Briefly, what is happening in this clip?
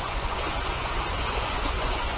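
Shallow rocky creek running over and between boulders.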